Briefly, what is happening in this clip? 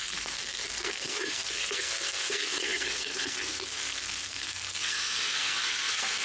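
Ground spice pastes and turmeric sizzling steadily as they fry in a pan, with the intermittent scrape of stirring.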